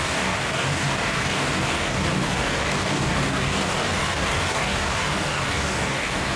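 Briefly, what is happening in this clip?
Heavy cloudburst rain pouring down in a steady hiss, with low thunder rumbling on and off beneath it.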